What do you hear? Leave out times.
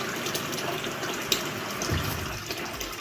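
Steady stream of water pouring from a water heater's drain valve into a plastic bucket already holding some water, as the tank is flushed with the cold supply opened full blast to stir up sediment from the bottom.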